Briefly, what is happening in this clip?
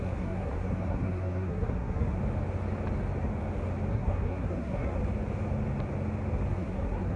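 A ferry's engine runs with a steady low hum under the rush of wind and water as the boat moves across open harbour water, with wind buffeting the microphone.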